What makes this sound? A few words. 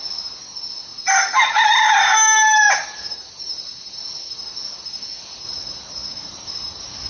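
rooster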